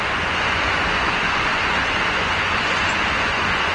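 Steady background hiss with a faint low hum: the recording's noise floor during a pause in the voiceover, with nothing else sounding.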